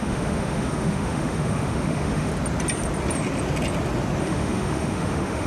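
Steady rush of river water through the wooden needles of a needle dam, with a few light metallic clinks about two and a half seconds in.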